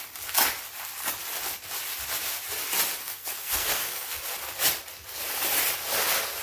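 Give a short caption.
Wrapping on a soft package rustling and crinkling steadily as it is pulled open by hand.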